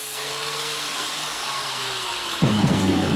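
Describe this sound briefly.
A handheld power tool runs steadily against a wooden axe handle, shaping it to fit the head.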